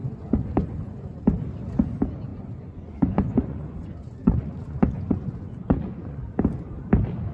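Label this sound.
fireworks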